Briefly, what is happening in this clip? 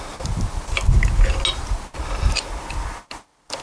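Scattered light metallic clicks and ticks of a pipe wrench gripping and working a steel spacer rail in a tractor gearbox casing.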